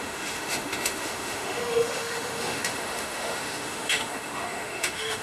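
Besan-coated batata vadas sizzling in hot oil in a steel kadhai, with a metal slotted spoon clinking against the pan several times as they are turned; the sharpest clink comes about three and a half seconds in.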